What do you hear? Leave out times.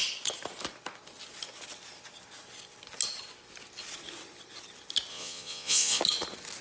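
Packaging and items being handled by hand.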